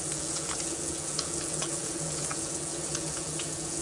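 Soapy hands rubbed together to work up a lather, a soft wet crackling with a few faint ticks over a steady low hum.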